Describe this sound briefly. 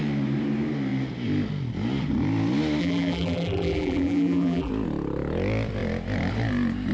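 Enduro motorcycle engine revving hard under load on a steep climb.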